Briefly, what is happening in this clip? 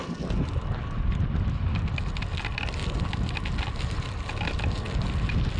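Aluminium foil flexible heater duct crinkling and crackling as it is handled and pushed through a port in a tent wall, with wind rumbling on the microphone.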